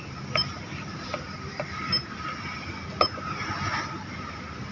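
A handful of light clicks from the RigExpert AA-600 antenna analyzer's buttons being pressed, about five at irregular intervals, over faint background hiss.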